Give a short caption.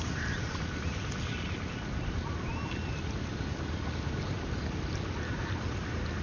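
Rural paddy-field ambience.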